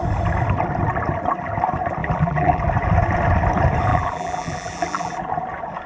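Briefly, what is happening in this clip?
Scuba diver breathing through a regulator underwater: short hissing inhales alternating with longer rumbling bursts of exhaled bubbles, about eight breaths in slow succession, over a faint steady hum.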